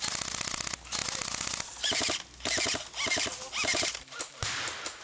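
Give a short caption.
Airsoft electric rifle fire on full auto.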